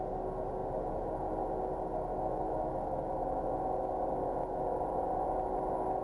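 Grade-crossing warning bells ringing continuously with the gates down, heard from inside a car with its engine idling.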